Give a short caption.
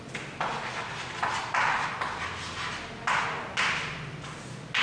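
Chalk writing on a blackboard: a string of sharp taps and scratches as each stroke lands, each fading quickly, over a faint steady low hum.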